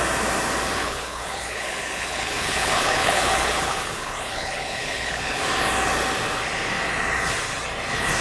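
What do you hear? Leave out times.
Handheld hair dryer running on its cool setting: a rush of air with a steady motor whine, swelling and fading in loudness as it is moved about the beard.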